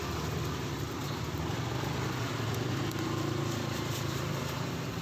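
Steady street traffic noise with engines running, a continuous low rumble and no single event standing out.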